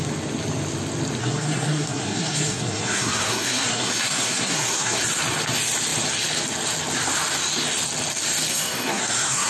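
Ground gongura (sorrel leaf) paste frying in bubbling oil in a stainless steel pan, sizzling steadily, with a wooden spatula stirring it through. It is being sautéed until the oil separates. The sound cuts out very briefly just after the start.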